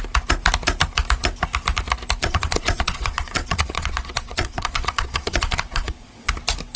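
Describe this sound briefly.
Fast typing on a stock Keychron V7 70% mechanical keyboard with Gazzew U4Tx tactile switches on 65 g springs and PBT keycaps.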